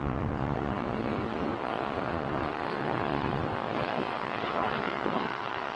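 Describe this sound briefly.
Boeing 777 airliner's twin jet engines running as it rolls along the runway: a steady, loud rushing noise with a low rumble beneath.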